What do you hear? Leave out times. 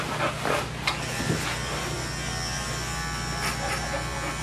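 Electric pet clipper with a 40 blade running faintly and steadily as it trims the hair from a dog's paw pads.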